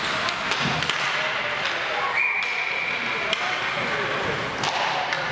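Ice hockey game in an arena: sharp knocks of sticks and puck hitting ice and boards amid crowd voices, with a steady high whistle for about a second and a half in the middle.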